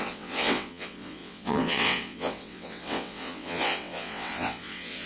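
A cardboard box being cut open with scissors and handled, heard as irregular rustles, scrapes and knocks. The loudest is a thump-and-scrape about one and a half seconds in.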